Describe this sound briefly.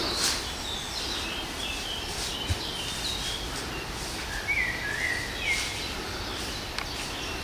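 Woodland songbirds singing and chirping on and off in short phrases over a steady background hiss.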